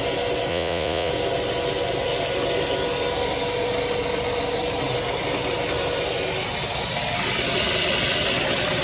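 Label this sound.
machine hum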